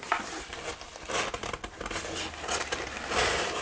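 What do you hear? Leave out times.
Close-up rustling and crinkling of paper packaging as a subscription box is opened and its wrapped contents unpacked by hand, with small taps and crackles.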